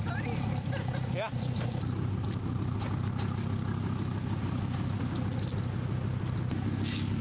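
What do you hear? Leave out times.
Dodge Viper ACR's V10 engine starting.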